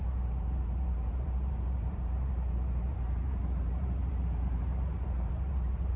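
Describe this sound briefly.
Steady in-cabin drone of a 1996 Mitsubishi Challenger cruising at highway speed: its 4M40 2.8-litre turbo-diesel inline-four running under a constant low rumble, mixed with road and wind noise.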